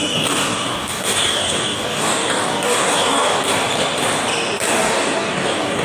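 Badminton rally: rackets striking the shuttlecock with sharp smacks, the loudest about a second in and again near five seconds in, with shoes squeaking on the court mat over the steady din of a busy hall.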